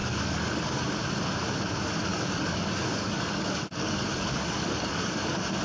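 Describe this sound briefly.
A steady rushing noise, even from low to high pitch.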